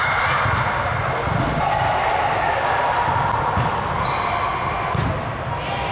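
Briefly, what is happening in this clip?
Indoor volleyball play in a gym hall: scattered sharp ball hits and thuds on the court, with players' voices and echo from the hall.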